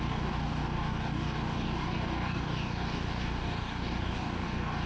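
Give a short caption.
Diesel engine of a JCB 3CX backhoe loader running steadily.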